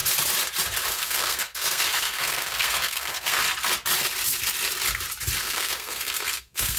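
Aluminium foil crinkling and crumpling steadily as hands fold and wrap it into a packet, with a brief break near the end.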